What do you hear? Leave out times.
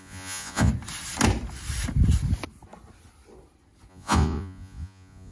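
Plastic engine cover of a 2006 VW Beetle 1.6 petrol engine being pressed down onto its mounts: handling rustle and a few sharp plastic knocks as it snaps into place.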